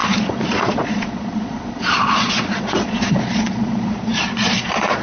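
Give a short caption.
Pages of a large photo book being turned by hand.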